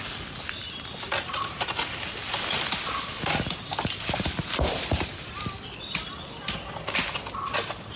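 Long-handled manual bush cutter chopping into weeds and vines: irregular chops and knocks of the blade with rustling foliage, the loudest blow a little after four and a half seconds in.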